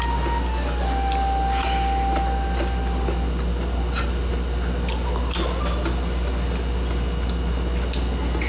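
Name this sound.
food handling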